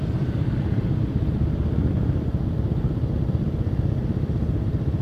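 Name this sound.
motorcycle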